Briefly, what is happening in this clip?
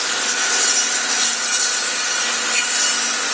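Band saw ripping a cedar log lengthwise: a steady sawing sound throughout. The blade runs freely without binding, because the stress in the wood lets the cut open up.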